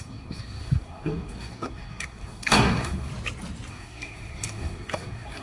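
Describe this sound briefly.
Metal spoons clinking and scraping against a ceramic plate and bowl as two people eat, in many small sharp clicks.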